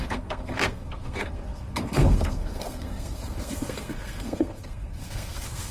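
A few light clicks, then a wooden door shutting with a thud about one and a half seconds in. After that comes the quiet handling of a cardboard gift box, ending in a soft rustle of tissue paper near the end.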